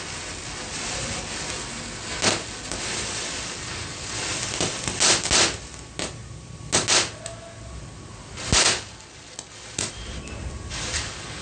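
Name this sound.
firecracker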